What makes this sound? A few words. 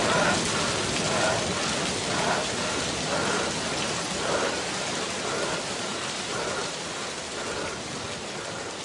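rain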